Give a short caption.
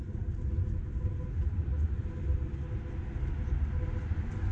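City street traffic: a steady low rumble.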